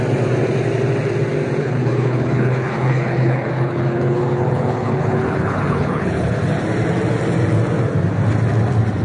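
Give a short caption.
Street stock race cars running at speed on a dirt oval, their engine note rising and falling as they pass.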